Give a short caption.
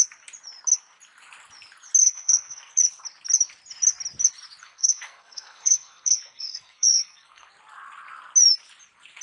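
Common kingfisher calling.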